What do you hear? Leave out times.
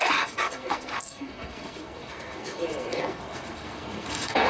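African wild dog giving short, high whimpering calls.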